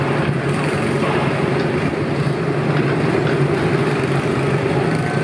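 Walt Disney World PeopleMover train, driven by linear induction motors in its track, running with a steady low hum and rumble.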